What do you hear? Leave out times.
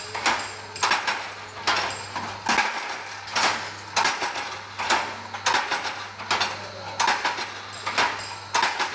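Automatic rebar stirrup-bending machine running.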